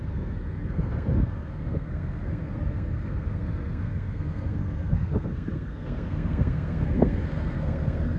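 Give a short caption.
Hitachi ZX130LCN-6 excavator's diesel engine idling steadily, with wind on the microphone.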